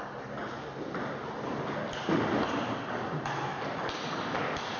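Table tennis ball being struck back and forth in a fast doubles rally: sharp pings from bats and bounces on the table, about two a second, with players' feet moving on the wooden floor.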